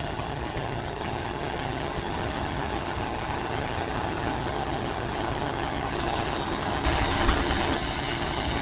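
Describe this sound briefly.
Class 158 diesel multiple unit idling at the platform.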